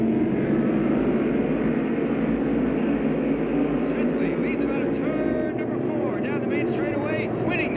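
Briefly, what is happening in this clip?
A pack of asphalt modified race cars running hard together, their V8 engines making a loud, layered drone whose pitches rise and fall as the cars go through the turn.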